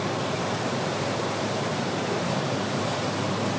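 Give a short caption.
Steady, even noise inside a Dornier 328 turboprop airliner in its descent: engine and flight noise heard from inside the aircraft.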